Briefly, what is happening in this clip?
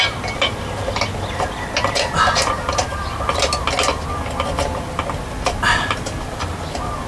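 Quick, irregular small metal clicks and scrapes of a threaded cap being twisted onto the top of a metal lantern-style light fixture.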